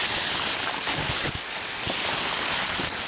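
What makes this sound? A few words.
vegetation rustling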